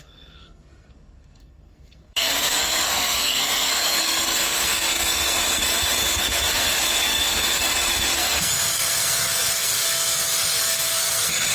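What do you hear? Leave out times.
Electric drill boring into a metal hex nut clamped in a vise: two long runs with a steady high motor whine.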